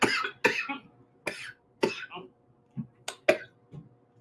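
A woman coughing in a fit of short, sharp coughs, several in quick succession in the first second, then spaced farther apart, as spicy Tabasco hot sauce catches her throat.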